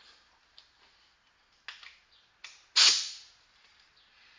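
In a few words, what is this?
spray can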